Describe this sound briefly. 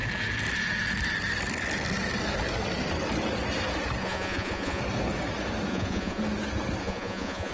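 Model Class 90 electric locomotive and its coaches running past on the layout's track.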